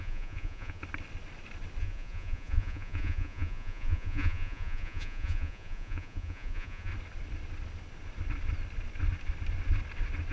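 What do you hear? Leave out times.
Mountain bike descending a rough dirt singletrack, heard through a helmet-mounted camera: continuous wind buffeting on the microphone, with frequent knocks and rattles as the bike jolts over the ground.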